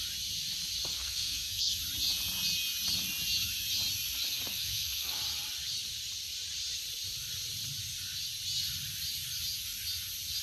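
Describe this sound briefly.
Cicadas singing.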